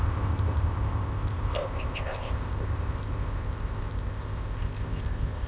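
Motor scooter's engine idling steadily, with a faint regular tick a little more than once a second.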